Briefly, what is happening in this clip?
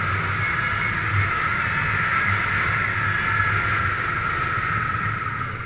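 1997 Ski-Doo MX Z 583 snowmobile's two-stroke twin engine running steadily as it travels along the trail.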